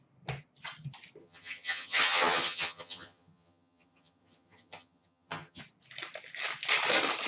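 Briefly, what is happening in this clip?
Trading cards being handled and flipped through by hand.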